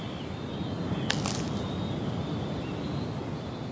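Outdoor natural ambience: a steady low rushing haze with faint high, wavering wildlife calls. There is one short sharp click a little over a second in.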